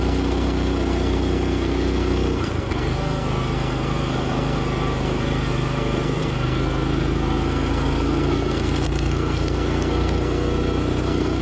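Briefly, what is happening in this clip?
Gas engine of a NorthStar 37-ton hydraulic log splitter running steadily.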